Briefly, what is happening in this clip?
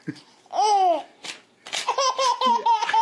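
Baby belly-laughing in three fits of rapid, high-pitched 'ha-ha' pulses.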